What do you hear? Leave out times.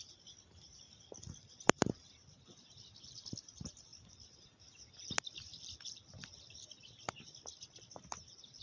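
Open-field ambience: a steady high chirping chorus, with frequent sharp clicks and crackles throughout.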